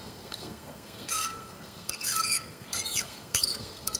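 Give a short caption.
A 6-32 tap turned by hand in a T-handle tap wrench, cutting a thread into a brass tube.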